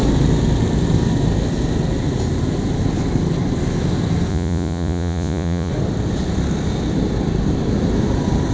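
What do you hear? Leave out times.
Street traffic heard from a moving motorcycle: a steady low engine and road rumble.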